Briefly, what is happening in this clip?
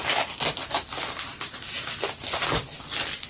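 Diamond painting kit packaging being opened and unwrapped by hand: faint, scattered crinkling and rustling with a few sharper clicks.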